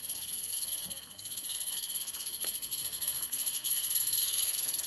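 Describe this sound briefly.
Small live-steam garden-railway locomotive approaching, its steam hiss growing steadily louder as it nears, with faint scattered clicks.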